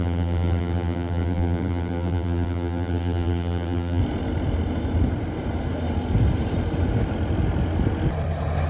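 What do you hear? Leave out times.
Heavy diesel earthmoving machinery running steadily with a low engine drone.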